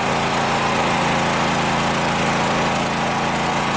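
Portable generator engine running steadily.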